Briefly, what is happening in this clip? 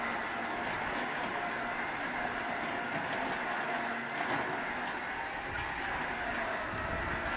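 Winch motor whining steadily as it pulls a car up the ramps onto a tilt trailer, its pitch wandering slightly with the load.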